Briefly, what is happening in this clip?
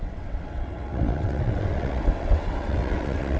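Electric passenger train passing over a railway bridge: a deep rumble builds, peaks and fades away, with sharp clacks of the wheels on the track.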